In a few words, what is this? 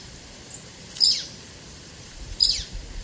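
tanager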